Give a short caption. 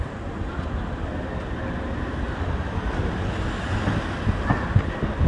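City street ambience: a steady hum of road traffic.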